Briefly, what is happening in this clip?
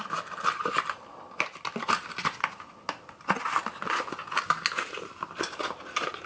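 Hands handling a small wooden gift box and the little lotion bottles inside it.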